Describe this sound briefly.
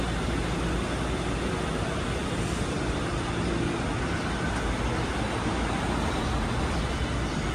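City street traffic.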